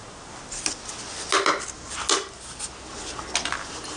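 Several sharp clicks and taps of small hard craft tools being handled: a quick pair about a second in, a louder single click just after, and fainter ticks near the end.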